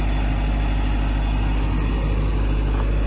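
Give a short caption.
John Deere diesel engine of a TSE cable puller running steadily and loudly.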